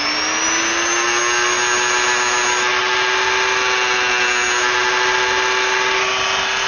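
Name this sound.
rotary tool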